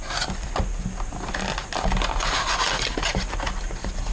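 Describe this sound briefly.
Thin cardboard box being handled and pulled open by hand.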